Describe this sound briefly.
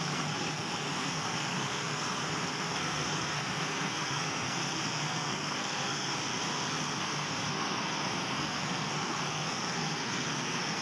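Perkins 2500 series diesel engine of a 400 kVA generator set running steadily: a loud, even mechanical noise with a strong high hiss and no change in speed.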